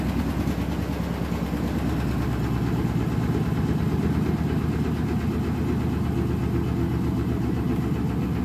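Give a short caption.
Beko WTK104121W front-loading washing machine running with its drum turning under an unbalanced load, a low steady rumble.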